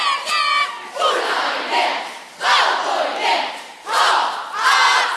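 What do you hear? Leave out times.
A cheerleading squad shouting a cheer in unison.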